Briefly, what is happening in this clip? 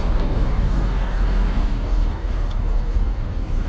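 Steady low rumble of road traffic going past on an urban street.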